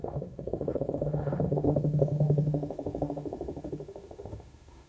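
Nitro beer being hard-poured from a can held upside down in a glass, with a rapid pulsing gurgle as the can empties. The gurgle fades out about four and a half seconds in.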